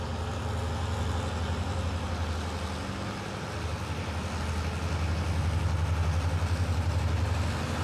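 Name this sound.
train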